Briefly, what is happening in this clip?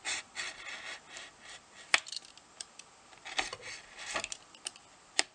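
Craft knife blade drawn in short, irregular scratchy strokes through black card on a cutting mat, with a few sharp clicks. The cut is being gone over again because it has not yet gone all the way through the card.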